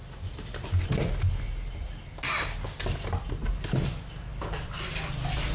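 A kitten scrabbling and bumping about inside a cardboard box: a scatter of light knocks and scratches on the cardboard, most of them between about one and four seconds in.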